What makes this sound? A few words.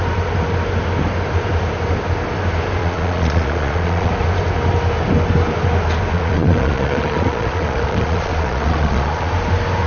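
freight train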